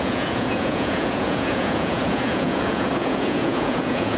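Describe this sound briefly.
Double-stack container freight train rolling past close by: steady wheel-on-rail rumble and clatter.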